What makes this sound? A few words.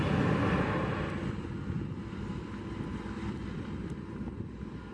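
jet airliner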